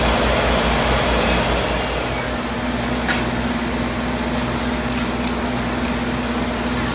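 A passing train's low rhythmic pulsing dies away about two seconds in. A steady mechanical hum with a constant tone is left, with a few faint ticks.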